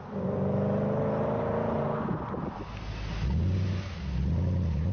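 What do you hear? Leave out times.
Audi S4's 4.2-litre V8 through a custom stainless axle-back exhaust with Magnaflow mufflers, accelerating through the gears: the pitch climbs in long rising sweeps with brief drops between them at the gear changes. The exhaust note is low-toned and rumbly.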